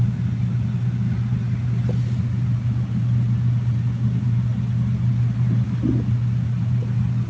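A steady low hum with a few faint soft knocks and rustles near the end.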